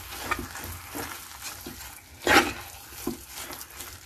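Steel spoon stirring and scraping a thick potato-and-vegetable burger filling around a kadai as grated cheese is mixed in, with a faint sizzle from the pan on low heat. Short scrapes come irregularly, with one louder scrape about two and a half seconds in.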